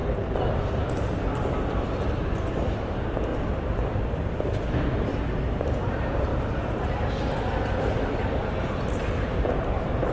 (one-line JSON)
{"title": "berlin, friedrichstr., kontorenhaus - entry hall", "date": "2010-12-23 12:40:00", "description": "a few meters away from the previous position, sides changed", "latitude": "52.51", "longitude": "13.39", "altitude": "45", "timezone": "Europe/Berlin"}